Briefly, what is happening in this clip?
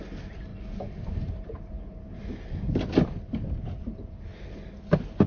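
A plastic tackle box being handled.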